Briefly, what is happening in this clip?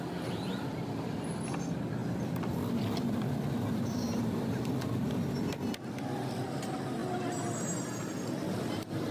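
Steady motor-vehicle and road-traffic noise, with voices mixed in.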